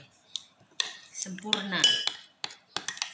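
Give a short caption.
Metal spoon clinking and scraping against the sides and bottom of a small container as it stirs a thick paste of cornstarch and cooking oil, in irregular short taps.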